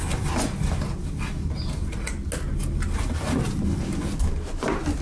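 Cardboard box and wrapped parts being handled during unpacking: faint rustling of packaging with a few light clicks and knocks, over a low steady hum.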